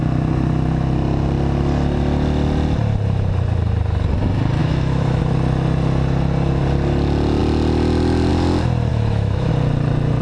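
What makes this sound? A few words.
motorcycle engine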